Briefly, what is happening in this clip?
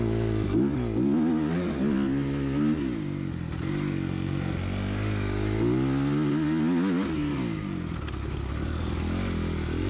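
Suzuki motocross bike's engine being ridden hard, revving up and dropping back over and over, its pitch repeatedly climbing and falling.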